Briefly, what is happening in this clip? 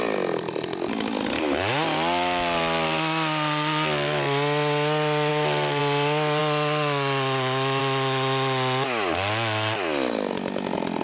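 Holzfforma G660, a large two-stroke clone of the Stihl 660 chainsaw, cutting through a log.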